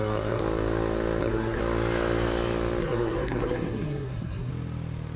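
Suzuki Satria F150 fuel-injected motorcycle's single-cylinder four-stroke engine with an aftermarket racing exhaust, running steadily under throttle while riding. About four seconds in, the pitch drops as the throttle is rolled off.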